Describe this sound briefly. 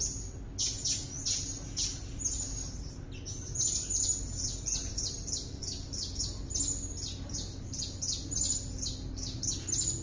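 Blue-crowned hanging parrot (serindit) calling non-stop.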